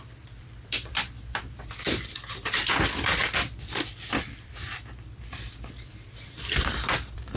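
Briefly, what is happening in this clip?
A folded paper instruction manual being unfolded and opened by hand: scattered faint rustles and crinkles of paper.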